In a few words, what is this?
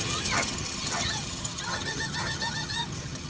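dog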